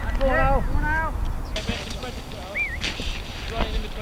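A distant man's voice calling "Over!", drawn out twice in the first second and a half: the shoot call that warns the guns a bird is flying over them. A short rising-and-falling whistle follows near the middle, along with a few faint clicks.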